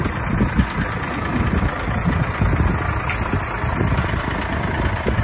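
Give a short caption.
Volvo FH 460 tractor unit's 13-litre six-cylinder diesel idling steadily, with a few low rumbling swells along the way.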